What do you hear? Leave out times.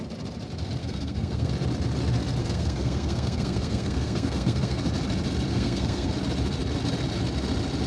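Automatic car-wash machine scrubbing the car, its rotating brushes and water spray heard muffled from inside the closed cabin as a steady, low, heavy wash noise.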